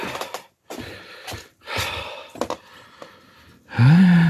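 Three breathy bursts of noise about a second apart, from wind and a man's breathing in hard frost, then a short, loud voiced grunt from him near the end.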